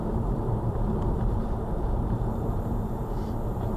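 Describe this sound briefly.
Steady engine and tyre rumble of a car driving at about 35 mph, heard from inside the cabin.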